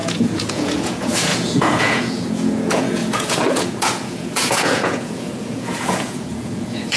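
A small dog moving about on a wooden floor: scattered clicks and short scuffing noises, with the loudest cluster about four and a half seconds in.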